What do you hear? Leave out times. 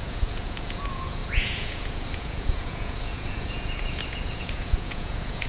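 Steady high-pitched insect chorus, a continuous trill, from forest insects such as crickets, with scattered short bird calls over it.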